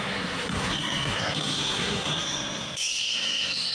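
Basketball shoes squeaking on a hardwood gym floor during play: a run of high squeaks from about a second in, with a couple of ball bounces on the floor.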